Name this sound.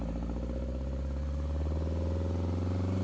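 car engine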